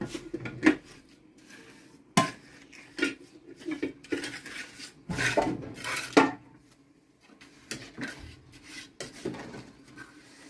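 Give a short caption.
Hand trowel scraping and clinking on mortar and stone while stones are set in a mortar bed: irregular short scrapes and sharp knocks.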